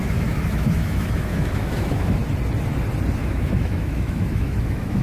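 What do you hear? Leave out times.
Torrential rain drumming on a car's roof and windshield, heard from inside the cabin as a steady low rumble.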